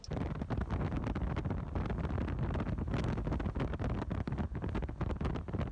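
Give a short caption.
Low, steady hum of a vehicle idling, with faint clicks.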